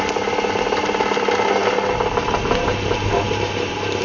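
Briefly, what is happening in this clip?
Electric motor and chain drive of a rotisserie turning a whole bull carcass on a spit: a steady mechanical hum with occasional clicks and knocks.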